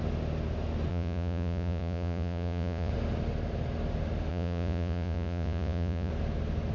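Piper Cherokee 180's four-cylinder Lycoming O-360 engine and propeller running steadily in flight, a loud even drone heard from inside the cockpit.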